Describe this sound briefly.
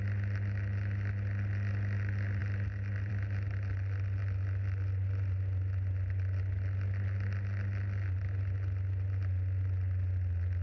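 Motorcycle engine running steadily while riding along a road, with wind and tyre noise over it.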